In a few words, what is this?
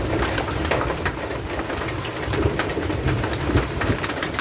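rain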